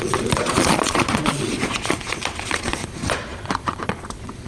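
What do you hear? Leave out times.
Plastic treat bag being handled.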